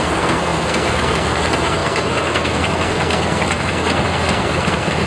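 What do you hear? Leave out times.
Small Cheetah rice combine harvester running as it cuts and threshes rice: a loud, steady engine and machinery drone.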